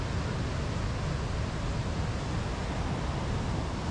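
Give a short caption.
Heavy ocean surf breaking on a sandy beach: a continuous, even rush of water with a strong low rumble underneath.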